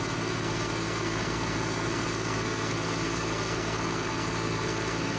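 John Deere CRDI tractor's common-rail diesel engine idling steadily. It runs with no warning siren, its faulty diesel temperature-and-pressure sensor freshly replaced.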